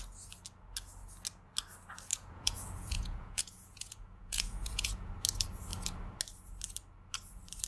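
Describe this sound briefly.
Long acrylic fingernails clicking and tapping on a hard plastic object held close to the microphone.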